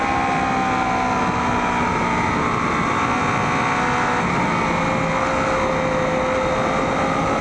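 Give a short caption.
Sport motorcycle engine pulling hard at speed, heard from onboard. Its pitch rises and falls gently as the throttle and revs change.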